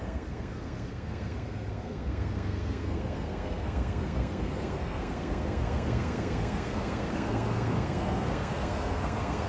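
New York City subway train on the 4 line running, a steady rumble and rush of noise that grows louder about two seconds in.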